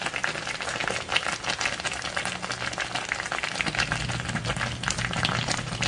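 Shiro wet simmering in a hot clay pot: a faint, dense crackle of small bubbles popping.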